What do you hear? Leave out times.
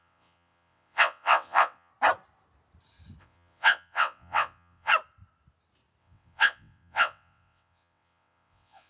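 Dog barking in its crate in short bursts of two to five sharp barks.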